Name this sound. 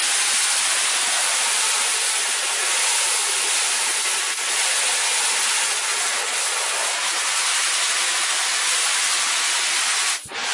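shower spray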